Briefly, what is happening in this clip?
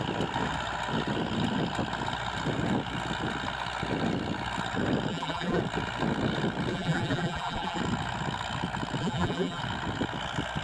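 Tracked tractor's engine running steadily under load while it drives a rotary tiller through dry soil, with an uneven low rumble surging and easing underneath.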